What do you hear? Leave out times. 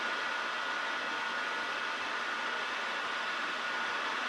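Graziano SAG 12 engine lathe running steadily with its spindle at 800 RPM, giving a high, even whine over a steady mechanical hiss.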